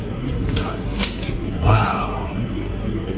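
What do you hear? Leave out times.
Battery end cap of a Ledlenser MH5 headlamp being unlocked, twisted off and handled: a few sharp clicks and a short scrape.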